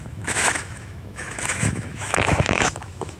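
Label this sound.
paper squishy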